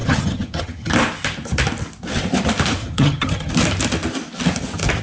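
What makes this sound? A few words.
scissors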